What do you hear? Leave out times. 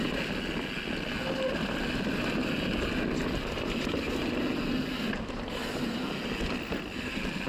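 Mountain bike riding down a dirt trail: tyres rolling over dirt and the bike rattling over bumps, with wind on the microphone.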